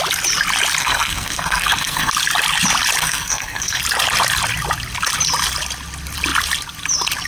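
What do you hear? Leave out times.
A dense mass of catfish thrashing and splashing at the water's surface in a feeding frenzy, a crackling churn of many small splashes. It swells and fades.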